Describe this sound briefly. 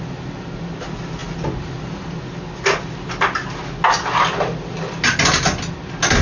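Pneumatic nail gun driving nails into wood framing blocks and shims: a dozen or so sharp shots at irregular intervals, some in quick pairs.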